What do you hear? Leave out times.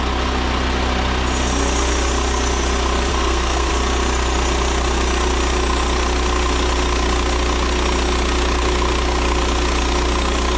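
Engine of a Woodland Mills portable band sawmill running steadily under load while a new Wood-Mizer SilverTip band blade cuts through a red oak log.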